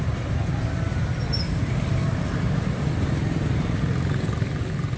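Steady, dense street traffic, mostly motor scooters passing close, a continuous wash of small engines and tyres.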